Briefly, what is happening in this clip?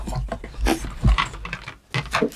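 Irregular handling noises: scattered knocks, taps and clicks.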